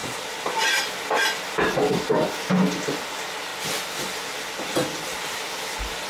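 Kitchen knife and wooden cutting board clattering on a stainless-steel sink counter: a couple of ringing metallic clinks, then several heavy knocks about one and a half to two and a half seconds in, and a few lighter taps after. Under it, a steady sizzle of chicken frying in a wok.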